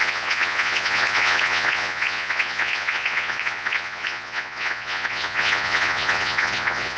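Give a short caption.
Audience applauding in an auditorium.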